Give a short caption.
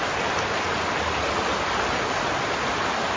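Shallow, rocky creek rushing over and between stones, a steady, even rush of flowing water.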